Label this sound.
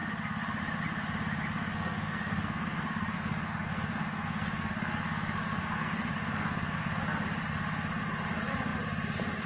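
engine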